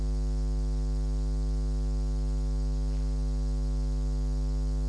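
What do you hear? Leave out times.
Steady electrical mains hum: a low, unchanging buzz with many evenly spaced overtones, over a faint hiss.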